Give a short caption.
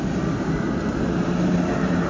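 SL95 articulated tram passing close by.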